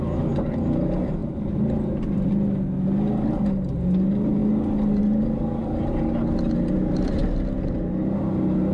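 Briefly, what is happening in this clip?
Rally pickup truck's engine running under load, heard from inside the cabin, its pitch wavering a little as the throttle changes, over rumble and rattles from the rough dirt track.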